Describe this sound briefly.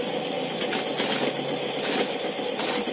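Homemade electric corn sheller, a spinning disc driven by a repurposed ceiling-fan motor, stripping kernels off dried cobs held against it. The motor's steady hum runs under a continuous rattle of kernels being knocked off and pattering down, with frequent irregular sharp clicks.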